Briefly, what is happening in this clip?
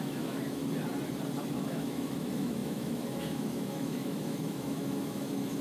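Running noise of the Montenvers electric rack-railway train heard from inside its carriage while descending: a steady, loud, low drone with no breaks.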